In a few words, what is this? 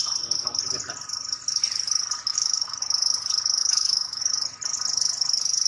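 insects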